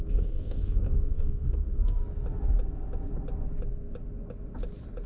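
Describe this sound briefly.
Inside the cabin of a 2020 Chrysler Pacifica Hybrid.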